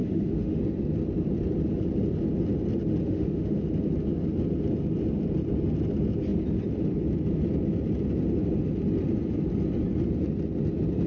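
Steady jet airliner engine and airflow roar heard inside the passenger cabin in flight shortly after takeoff, a deep, unbroken rumble.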